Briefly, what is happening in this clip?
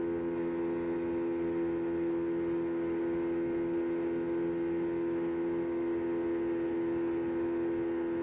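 Yamaha Enduro 115 two-stroke outboard motor running steadily at speed, a loud even drone whose pitch holds throughout, over the rush of water past the hull.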